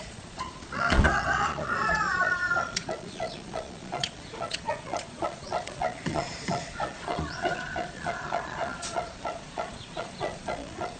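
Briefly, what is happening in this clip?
Chickens clucking.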